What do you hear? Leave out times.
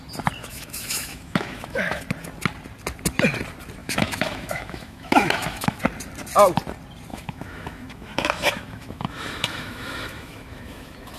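Irregular sharp knocks and taps of ball play on a rushball court, mixed with faint voices.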